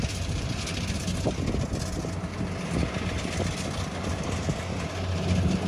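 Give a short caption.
A small tracked rice combine harvester's engine running steadily as it cuts and threshes rice, with scattered knocks from the machinery.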